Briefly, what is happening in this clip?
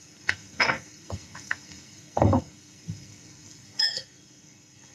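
Paratha frying with ghee on a nonstick tawa, a steady soft sizzle under scattered clinks and knocks of metal kitchen utensils and pans.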